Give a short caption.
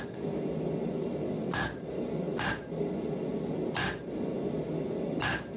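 Hand hammer striking red-hot steel held on the edge of an anvil: six blows at uneven spacing, each with a short metallic ring. The smith is chamfering and seating the brow ridge of a forged animal head.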